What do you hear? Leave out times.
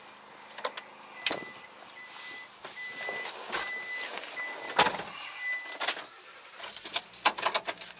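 Kei truck being boarded and driven off.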